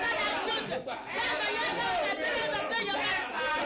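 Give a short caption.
A man praying aloud fervently without pause, with other voices overlapping in a continuous babble of prayer.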